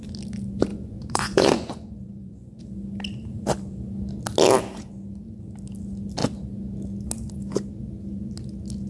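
Flarp noise putty squeezed and pushed into its tub, letting out two loud squelching fart noises about one and four seconds in, with small squishing clicks between.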